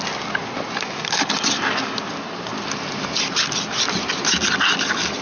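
A fillet knife cutting along a mutton snapper's rib bones and through its flesh: a scattered run of soft scratching, crackling clicks, busiest in the second half.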